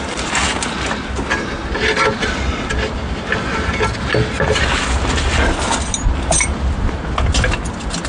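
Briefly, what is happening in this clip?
Steel spanners clicking and clinking on the nuts of a threaded-rod bush puller as they are turned and re-seated, tightening it to draw out a car's rear lower suspension bush.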